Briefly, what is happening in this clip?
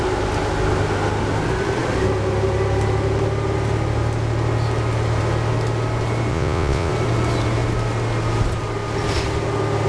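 Cabin sound of a New Flyer D60LFR articulated bus on the move: its Cummins ISL9 inline-six diesel and Allison B500R automatic transmission running with a steady low drone and a higher whine that rises in pitch at times.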